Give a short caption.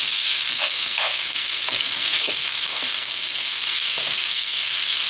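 Fried rice with egg sizzling steadily in a nonstick frying pan while a slotted spatula chops and stirs it, with scattered scrapes and taps of the spatula against the pan.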